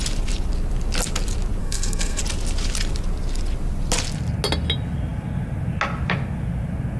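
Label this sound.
paper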